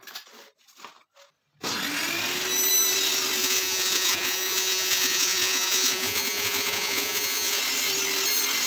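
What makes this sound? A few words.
table saw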